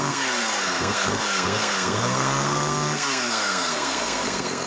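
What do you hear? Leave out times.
Homelite Super XL two-stroke chainsaw cold-started: a few pulls on the starter cord.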